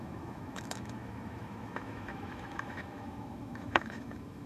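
Small clicks and handling noises from alligator-clip leads and a diode being repositioned by hand, with one sharp click about four seconds in, over a faint steady hum.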